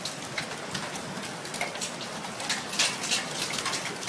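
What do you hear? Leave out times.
Hail falling hard.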